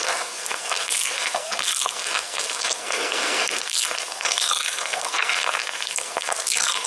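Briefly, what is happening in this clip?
Chewing a mouthful of spiced orange cake close to the microphone: a steady run of small wet mouth clicks and crackles.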